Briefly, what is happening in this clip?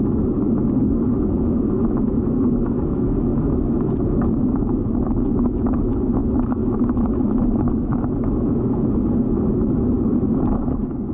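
Steady rushing noise of riding a bicycle: wind on the camera's microphone mixed with tyres rolling over a paved bike path, with a few faint clicks.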